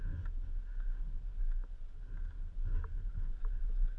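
Dirt bike engine idling with a steady low, uneven rumble, with a few light clicks.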